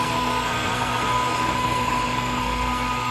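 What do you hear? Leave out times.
Swiitol 18 W diode laser engraver running while it burns grid lines, with its air assist giving a steady hiss.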